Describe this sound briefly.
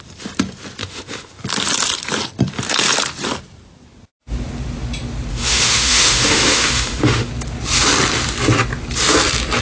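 Thick slime stretched and squeezed by hand, making irregular sticky crackles and pops.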